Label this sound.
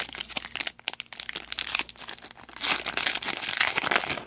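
card pack wrapper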